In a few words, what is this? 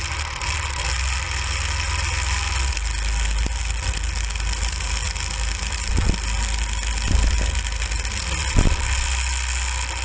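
go-kart engine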